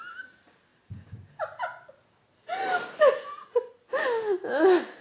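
Laughter in several short bursts, with brief pauses between them.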